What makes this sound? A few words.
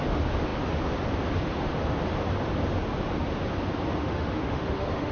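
rushing water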